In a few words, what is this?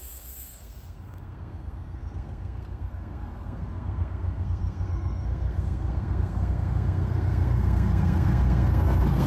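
train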